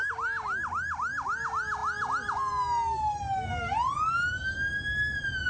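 Fire truck siren sounding as the truck passes: it starts with a quick rise into a fast up-and-down yelp, about four cycles a second, then switches to one slower rise and a long, falling wail. The truck's engine rumbles low underneath.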